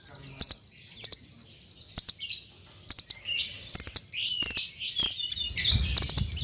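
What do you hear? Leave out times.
Blue nuthatch calling: a rapid, continuous series of short, sharp chirps and ticks, with a faint low hum underneath at times.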